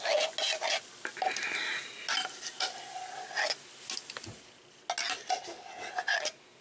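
Spoon scraping and knocking inside a tin can as thick condensed cream of celery soup is scooped out into a bowl. It comes as a quick string of clicks and scrapes, with a short lull about three and a half seconds in.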